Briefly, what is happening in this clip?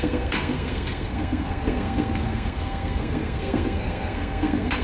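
Steady low rumble of a moving vehicle, with a few sharp clicks.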